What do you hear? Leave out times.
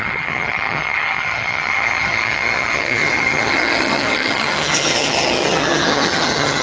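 Airbus A320 airliner on final approach, passing low overhead: a steady high whine from its jet engines as it nears.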